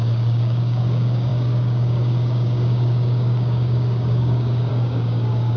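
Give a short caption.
Modified pulling tractor's engine revving up in steps as it launches the sled.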